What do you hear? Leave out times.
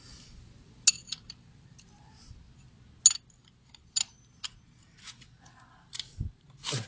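Scattered sharp metallic clicks and clinks, a few with a short high ring, as a motorcycle's oil drain bolt is screwed back into the engine sump and tightened by hand and tool.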